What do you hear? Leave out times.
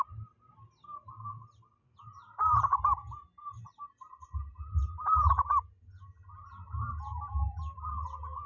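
Zebra dove (perkutut) singing.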